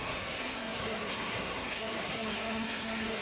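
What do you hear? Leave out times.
200-ton hydraulic waste-paper baler and its feed conveyor running, a steady mechanical hum and rushing noise.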